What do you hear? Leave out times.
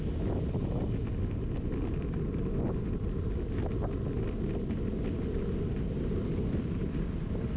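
Wind buffeting the microphone of a rider on a moving bicycle: a steady low rumble, with a few faint clicks and rattles over it.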